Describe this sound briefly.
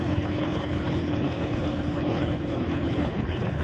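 Motorcycle engine running while riding.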